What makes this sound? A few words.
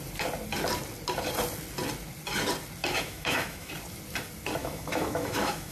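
stirring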